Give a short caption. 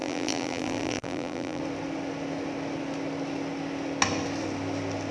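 A steady low electrical hum under a faint hiss from tortilla wraps toasting in a nonstick frying pan on a glass-top hob.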